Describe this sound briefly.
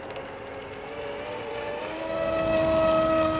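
Homemade RC air boat's two quadcopter brushless motors and propellers whining, growing louder as the boat comes close.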